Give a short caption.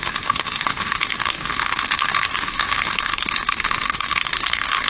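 Dirt bike ridden over a rough, muddy trail, heard from a camera worn by the rider: steady engine and wind noise thick with constant rattling knocks from the bumpy ground.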